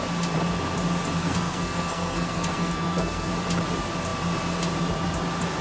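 Outboard motor of a small boat running steadily at cruising speed, an even drone, with water rushing past the hull.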